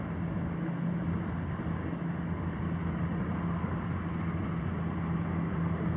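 A boat's engine running steadily under way, a constant hum over an even rush of wind and water noise.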